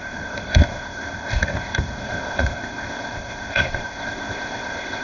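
Computer keyboard keys clicking in a few scattered keystrokes, then one sharper, louder click about four seconds in as Enter is pressed to run the line.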